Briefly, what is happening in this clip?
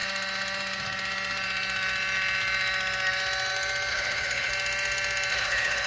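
Kitchen Mama battery-powered electric can opener running on top of a can, its small motor whining steadily as it travels round the rim cutting the lid.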